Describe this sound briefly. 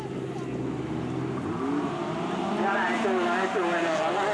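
Several folkrace cars racing on a loose gravel track, their engines revving up and down in pitch as they accelerate and lift through the corners, with tyre noise on the loose surface. The sound breaks off abruptly a few times.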